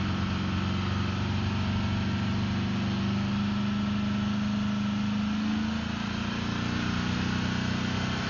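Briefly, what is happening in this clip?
Diesel engine of an Oliver pulling tractor running at a steady fast idle through an upright open exhaust stack.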